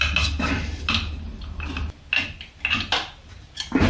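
Light clicks and taps of the servo motor being handled and settled on its mount on the mill's belt housing, with a short louder handling noise near the end.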